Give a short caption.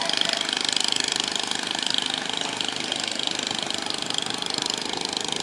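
A boat engine running steadily, a constant even drone.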